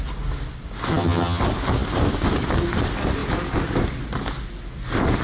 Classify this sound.
Sound effects > Animals